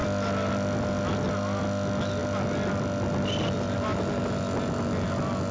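Motorboat engine running steadily at a constant pitch while the boat moves across floodwater.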